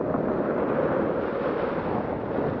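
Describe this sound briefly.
Steady wind rushing over the microphone of a high-altitude balloon's payload camera as it climbs.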